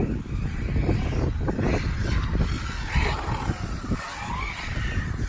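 Arrma Typhon radio-controlled car's electric motor whining up and down in pitch as it accelerates and slows, with its tyres hissing on tarmac. Irregular low rumbles run under it.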